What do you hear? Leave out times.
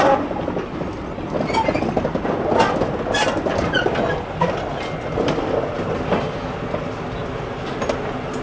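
Small diesel shunting locomotive and its wagons moving slowly through a rail yard.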